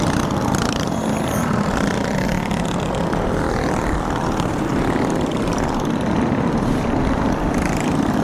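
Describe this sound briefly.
Several mini bikes' small petrol engines running as a group of riders passes close by and rides off down the street.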